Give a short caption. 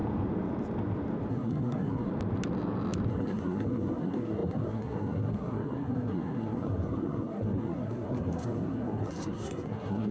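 Deep, steady noise with scattered faint crackles.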